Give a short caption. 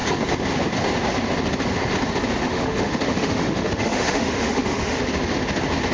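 Indian Railways train running on the rails with steady clickety-clack, heard from aboard.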